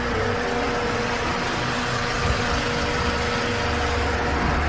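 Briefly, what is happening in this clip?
Chrysler PT Cruiser's four-cylinder engine idling steadily with the bonnet open.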